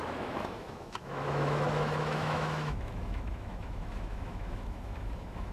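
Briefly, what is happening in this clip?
A car.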